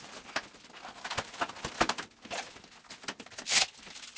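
Irregular knocks, clicks and rustles of a blower door fan being set up by hand: the fan and its round plastic cover plate bumped and fitted into the nylon door shroud. The sharpest click comes about two seconds in and a longer rustle near the end.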